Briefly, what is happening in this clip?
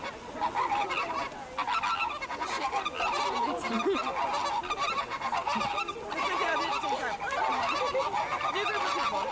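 A flock of American flamingos honking all together in a steady, overlapping din of goose-like calls.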